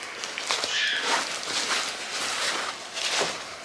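Rustling and crackling of a woven palm-leaf basket bag as it is drawn out of a fabric dust bag and handled, in several separate rustles.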